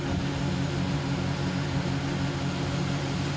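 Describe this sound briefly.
John Deere combine running steadily at working speed while its unloading auger empties shelled corn into a grain truck's box.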